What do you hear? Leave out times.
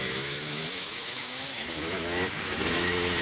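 Several vintage motocross bikes racing on a dirt track, their engines revving and easing off in turn as they take a jump, with one bike passing close by.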